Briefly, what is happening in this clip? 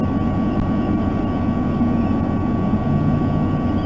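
Steady low rumble with a constant electrical hum tone: the background noise of an outdoor nest camera's microphone, with no distinct events.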